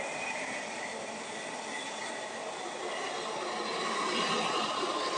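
Container freight train passing along the track beside the platform, a steady rush of wheels and wagons.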